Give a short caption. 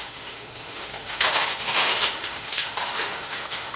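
Clinking and clattering of film lighting gear being set up, with metal stands and fittings knocking in irregular bursts.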